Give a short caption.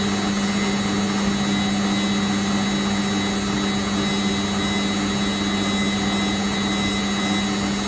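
Indesit 6 kg front-loading washing machine on its 1000 rpm spin with water in the drum, running at a steady speed with an even motor hum.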